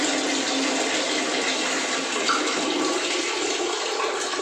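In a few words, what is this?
running water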